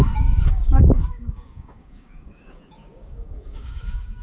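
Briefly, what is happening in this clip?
Goats bleating in several separate calls.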